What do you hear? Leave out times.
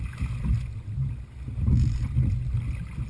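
Sculling boat being rowed at a steady stroke.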